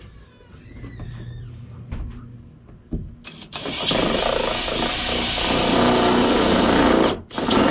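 Power drill running a 4 mm bit through the bracket holes into a Toyota Hilux's sheet-metal bonnet, in two runs with a whining motor tone. The first starts about three seconds in and stops briefly, and the second ends just before the close.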